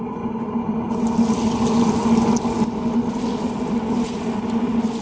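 Battered speckled trout fillets dropped into hot oil in the baskets of a large commercial deep fryer, sizzling and bubbling hard. The hiss swells about half a second in as the fish hit the grease, over a steady low hum.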